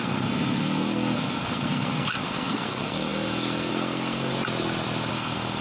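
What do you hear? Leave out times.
A small engine running steadily at a distance, its pitch shifting up and down, with four short sharp clicks over it.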